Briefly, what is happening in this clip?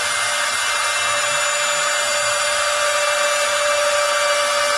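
CNC router spindle running at high speed, a steady whine over hiss, as a ball-nose bit mills a groove into plywood.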